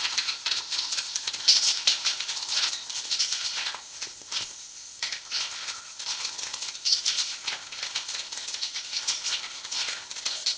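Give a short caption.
Lego Great Ball Contraption tower module running: plastic balls and Lego parts clattering and clicking irregularly as the lift carries balls up and they roll down the ramps, over a faint steady motor whine.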